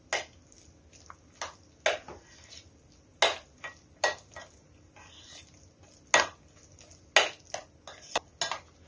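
Metal spoon clinking lightly against the sides of a glass bowl while stirring chopped dill into a thick sauce: about a dozen short clinks at an irregular pace.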